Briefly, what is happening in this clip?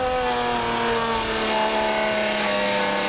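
Ford-Cosworth GAA naturally aspirated V6 of a Ford Capri 3100 RS racing car, heard from inside the cockpit at full throttle.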